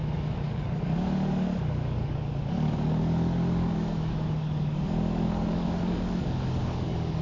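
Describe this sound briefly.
SA250 competition kart's engine under hard driving, heard from the driver's seat. Its pitch climbs and falls back again and again as the throttle is opened and lifted.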